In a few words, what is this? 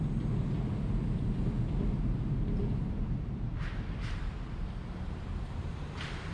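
road traffic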